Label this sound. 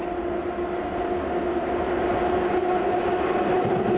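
freight train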